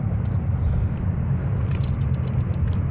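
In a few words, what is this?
engine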